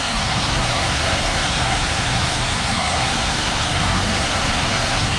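A 2004 Chevy Malibu's 3.5-litre V6 idling steadily on a test run after a new alternator has been fitted.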